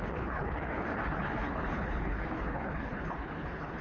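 Steady road traffic noise, a constant wash with a low rumble, slowly fading toward the end.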